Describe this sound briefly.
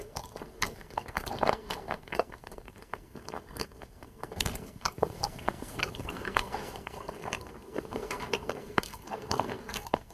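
Close-miked chewing and biting of sauced chicken drumstick meat: wet mouth sounds with many irregular sharp clicks and smacks.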